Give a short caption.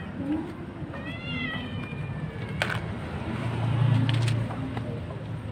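A street cat meowing for food.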